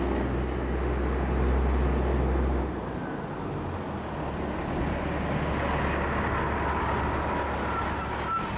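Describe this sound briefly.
Road traffic passing close by: cars and a semi-truck driving past.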